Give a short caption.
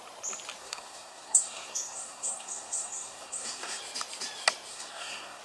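Songbird calling in woodland.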